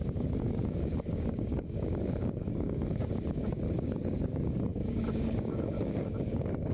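Wind buffeting the microphone of a camera on a flying hexacopter in high wind, a loud continuous rumble, with the hexacopter's electric motors and propellers humming underneath.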